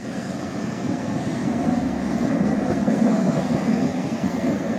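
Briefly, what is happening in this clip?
Tram running along its tracks.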